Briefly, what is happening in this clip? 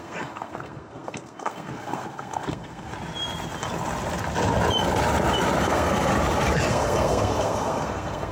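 48-volt electric golf cart driving fast over loose gravel.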